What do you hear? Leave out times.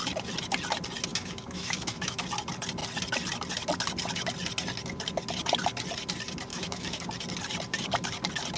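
Metal spoon scraping and stirring wet sand-and-silt sediment in a stainless steel beaker: a dense run of wet clicks, scrapes and squelches as the top layer of a grab sample is homogenized.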